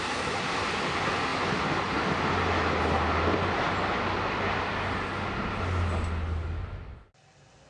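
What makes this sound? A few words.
train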